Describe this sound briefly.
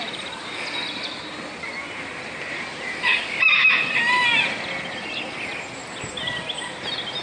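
Birds calling and singing, many short chirps and whistles.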